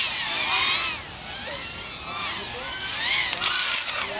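Several FPV racing quadcopters whining as they race, their motor and propeller pitch rising and falling with the pilots' throttle, the overlapping whines crossing one another.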